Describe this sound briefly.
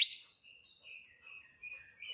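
Caged male green leafbird (cucak ijo) singing: loud, sharp high notes in quick clusters of two or three, interleaved with softer, lower twittering runs.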